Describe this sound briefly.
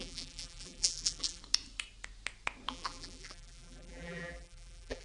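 Wet mouth sounds right against a microphone.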